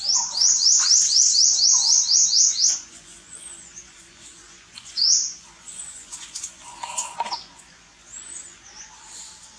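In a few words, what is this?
bird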